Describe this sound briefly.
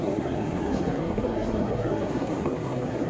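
Diesel multiple-unit passenger train approaching slowly over station points: a steady low engine and rail noise with no breaks.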